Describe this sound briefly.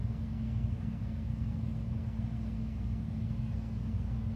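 Steady low room hum with a constant droning tone and a low rumble beneath it, unchanging throughout, with no other sounds.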